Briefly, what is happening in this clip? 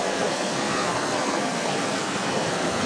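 Steady rushing of a flooded, muddy river running fast.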